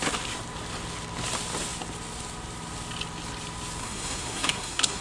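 Plastic trash bags rustling and crackling in short bursts as gloved hands lift and shift them, over a steady machine hum. The sharpest crackles come just after the start and twice close together near the end.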